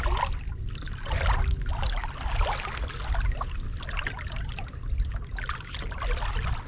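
Small waves lapping and splashing irregularly against a plastic fishing kayak's hull, over a steady low rumble of wind on the microphone.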